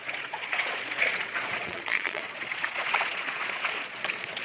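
Seawater splashing and sloshing around a bamboo fishing raft as a net is hauled in from the water, a steady rush broken by many small splashes.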